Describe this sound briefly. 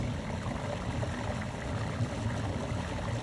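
A big flush of water rushing through a PVC drain line and running out along a dirt trench, testing that the line is clear.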